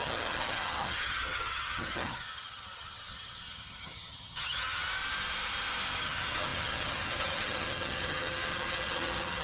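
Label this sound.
power shear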